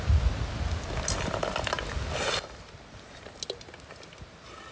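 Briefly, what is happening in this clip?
Fried chicken pieces dropped by hand from a steel plate into a wok of noodles.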